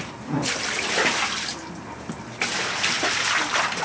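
A rushing, water-like noise that swells and eases a couple of times.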